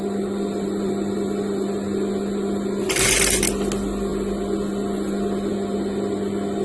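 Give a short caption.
Industrial lockstitch sewing machine stitching braided trim onto satin.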